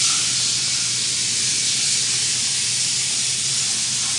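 Steady, even hiss with a faint low hum beneath it.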